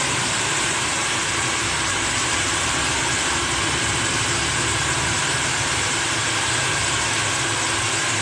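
Handheld hair dryer running steadily at full blow on wet hair: an even rush of air with a faint motor whine.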